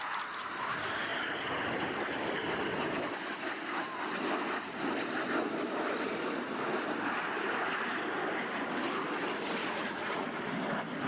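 BAE Hawk T1 jets flying past in formation, their Adour turbofans giving a loud, steady jet roar. A falling whine comes through a second or two in.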